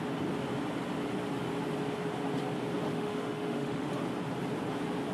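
Tour boat's engine running steadily: a constant hum at one pitch over a rushing noise of wind and water.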